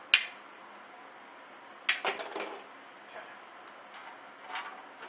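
Tin snips cutting wire mesh: two sharp metallic snips, one at the very start and one just after half a second, then a cluster of clicks and rattles about two seconds in, with a few lighter clicks later from the mesh being handled.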